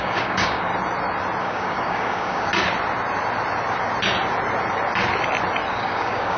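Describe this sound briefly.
About seven sharp knocks at irregular intervals.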